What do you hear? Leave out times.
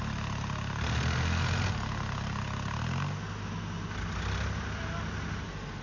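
Powertrac Euro tractor's diesel engine labouring at high revs, bogged in deep mud.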